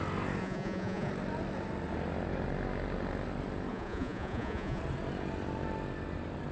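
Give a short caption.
Road traffic heard from a moving bicycle.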